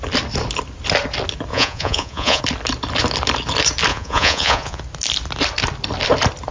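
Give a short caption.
Close-miked chewing of a mouthful of spicy octopus, a steady run of wet clicks and crunches.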